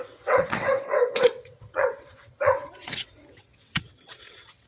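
A dog barking: a quick run of short barks over the first three seconds, then a few sharp clicks.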